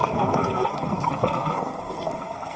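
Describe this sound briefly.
Scuba diver breathing through a regulator underwater.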